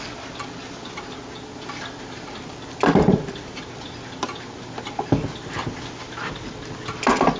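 Seth Thomas Brookfield banjo wall clock's pendulum movement ticking softly, broken by two loud clusters of wooden knocks and clatter from the clock case, the first about three seconds in as the lower case door is shut, the second near the end.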